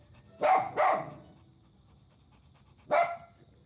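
A dog barking: two barks in quick succession under a second in, then a single bark about three seconds in.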